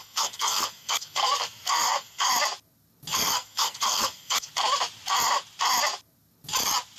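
Short, rasping animal calls repeated quickly, about three a second, with two brief pauses between runs.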